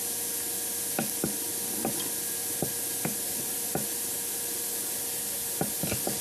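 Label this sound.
clicks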